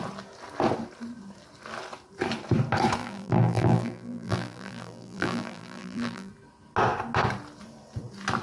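A metal fork stirring grated potato batter in a bowl, with irregular clacks of the fork against the bowl and soft wet mixing noise between them. The knocks come loosely spaced, in a cluster of several a few seconds in and two more near the end.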